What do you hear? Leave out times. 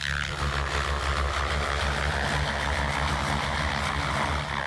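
Radio-controlled helicopter flown hard through aerobatic manoeuvres.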